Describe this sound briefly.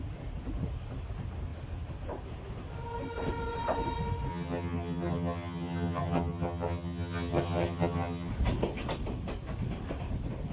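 Passenger train pulling out and gathering speed, heard from inside a carriage.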